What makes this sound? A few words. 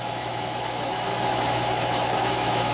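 belt grinder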